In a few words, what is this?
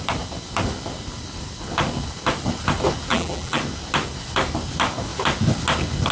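screwdriver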